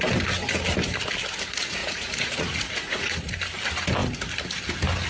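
Rapid wet crunching and slurping as a man gnaws bite after bite through a whole watermelon held to his mouth, with a couple of louder crunches near the end.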